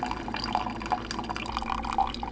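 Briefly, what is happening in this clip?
Tap water running and splashing into a sink, a steady dense spatter.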